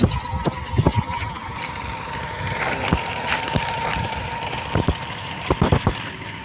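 Catfish thrashing on a dry dirt path, their bodies slapping the ground in irregular sharp smacks, several in quick succession near the end, over a faint steady tone.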